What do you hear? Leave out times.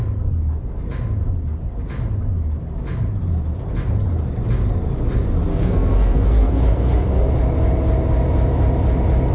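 EMD two-stroke V16 diesel engine of a series 661 (G16) diesel-electric locomotive being started.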